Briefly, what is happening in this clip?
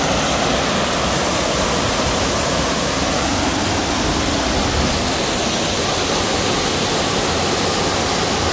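Turner Falls waterfall pouring into its plunge pool.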